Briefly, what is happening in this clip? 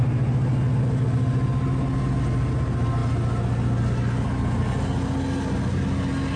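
Diesel engine of a MARC MP36PH-3C commuter locomotive running close by, a deep steady drone.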